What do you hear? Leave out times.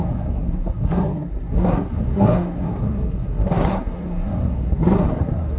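Audi allroad 4.2 V8's exhaust heard through the stock rear mufflers with the cut-off valves closed, the stationary engine revved in quick repeated throttle blips.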